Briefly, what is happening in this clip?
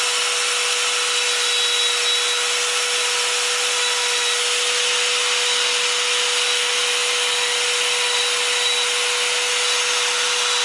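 Handheld rotary carving tool fitted with a coarse green Saburrtooth flame burr, running at high speed and grinding into poplar wood. It is a steady whine at one unchanging pitch over a constant hiss.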